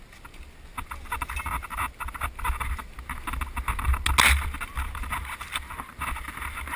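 Mountain bike riding over a dirt singletrack: frame, chain and tyres rattle and click over small bumps and roots above a steady low rumble. One loud knock comes about four and a half seconds in, as the bike hits something.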